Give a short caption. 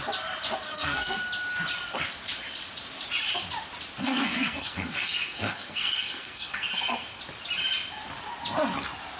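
Yard sounds: a long fast run of short, high chirps with clucking fowl, over the soft scuffles of two dogs wrestling on bare dirt.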